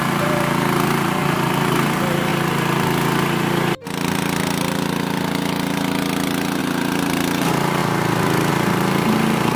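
Motorcycle engine running steadily and belt-driving a small flour mill as it grinds chickpeas into sattu. The sound is a continuous machine drone, with a split-second dropout about three and a half seconds in.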